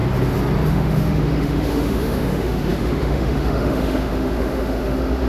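Fuel pump nozzle dispensing diesel into a car's filler neck: a steady rush of flowing fuel over a low, even hum.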